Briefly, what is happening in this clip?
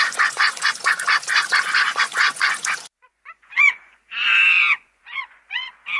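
Ducks quacking.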